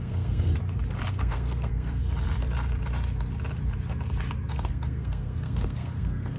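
Newborn Rottweiler puppies suckling: many small wet clicks and smacks, over a steady low hum.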